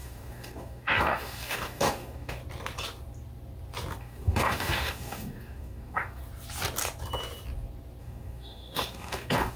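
Paper and card being handled: scattered rustles and several soft knocks, the loudest about one, one and a half and four seconds in and again near the end, as an album photobook and its inserts are moved and opened.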